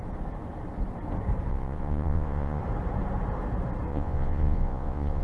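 Steady low rumble of a car driving at highway speed, heard from inside the cabin: tyre, road and engine noise with no distinct events.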